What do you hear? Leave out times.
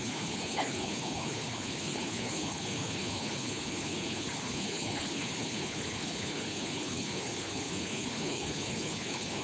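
Steady rush of river water pouring over rocks in rapids, loud and unbroken.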